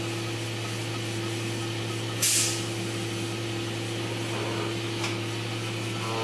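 CNC milling machine running while it machines a brass workpiece on a rotary axis, a steady hum with a low tone. A short, sharp hiss comes about two seconds in.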